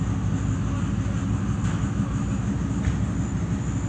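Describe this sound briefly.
A steady low mechanical hum and rumble, even in level throughout.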